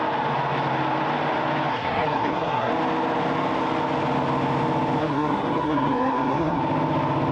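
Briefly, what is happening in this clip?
Class 55 Deltic locomotive's twin Napier Deltic two-stroke diesel engines running as it hauls its train slowly past, a steady high whine over the engine note.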